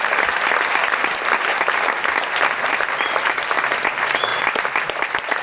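A large crowd applauding, the clapping thinning out toward the end so that single claps stand out.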